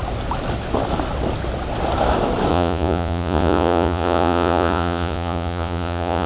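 Water splashing and dripping as a wet cloth fish-trap net is hauled out of a shallow flooded ditch and pushed into a woven plastic sack, with the sack rustling. It is loudest around the middle, over a low steady rumble of wind on the microphone.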